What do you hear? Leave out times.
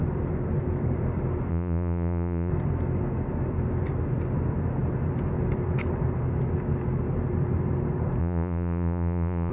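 Marine diesel machinery running at a steady low rumble, with a faint steady hum above it and a few faint ticks.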